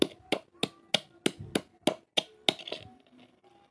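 Wooden pestle pounding in a wooden mortar: a steady run of thuds, about three a second, that stops a little under three seconds in.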